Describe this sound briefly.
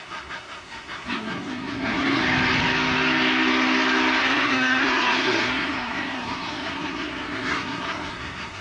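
Union Pacific 844, a 4-8-4 steam locomotive, blows its steam whistle.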